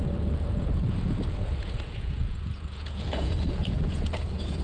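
Bicycle riding along a paved path, heard through a chest-mounted action camera: steady wind and rolling rumble on the microphone, with a few sharp clicks a little past halfway.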